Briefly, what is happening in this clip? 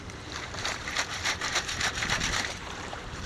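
A long-handled perforated metal sand scoop digging in shallow surf: water splashing and sloshing.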